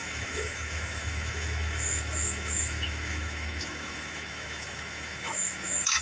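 Steady high-pitched insect drone over the soft hiss of broth simmering in a wok, with a few short high chirps and one sharp knock near the end.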